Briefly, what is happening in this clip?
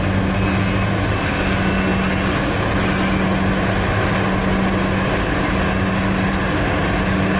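Liebherr R974 hydraulic excavator running under load, its diesel engine and hydraulics working hard as it digs and swings a bucket of earth over a dump truck.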